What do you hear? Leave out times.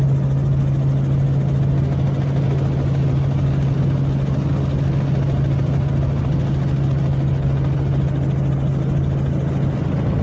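Steady drone of an aircraft in flight, heard on board: one constant engine tone over even airflow noise throughout.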